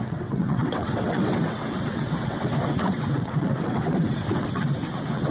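Fishing reel's mechanism clicking and ratcheting as a hooked fish is fought on a trolling rod, under wind rumbling on the microphone. A high hiss comes and goes in stretches.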